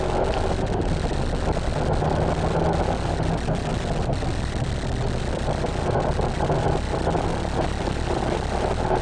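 Renault Mégane R26.R's turbocharged four-cylinder engine running under way, heard from inside the cabin, its pitch shifting with the revs, over a steady rush of road and tyre noise.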